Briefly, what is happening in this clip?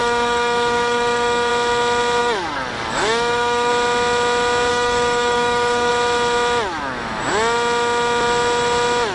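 FPV plane's motor and propeller running at a steady high pitch with wind rush, heard from the onboard camera.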